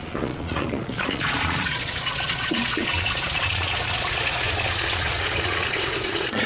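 Water running from an outdoor PVC standpipe tap and splashing over hands into a metal basin, a steady rush that starts about half a second in as the tap's red ball valve is opened.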